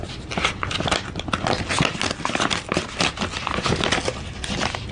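A tightly sealed paper envelope being pulled and torn open by hand: irregular crinkling and tearing of paper.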